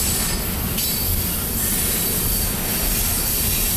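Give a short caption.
Loaded coal hopper cars of a long freight train rolling slowly past, a steady heavy rumble of wheels on rail with thin high-pitched wheel squeal coming and going over it.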